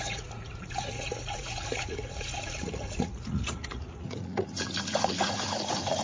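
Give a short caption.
Kerosene poured from a bottle into a lathe's open headstock gearbox, the stream splashing over the gears and trickling into the cast-iron casting.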